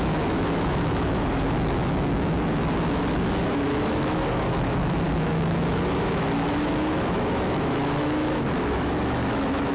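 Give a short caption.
Race car engines rising in pitch several times as cars accelerate past, under a loud constant rushing noise.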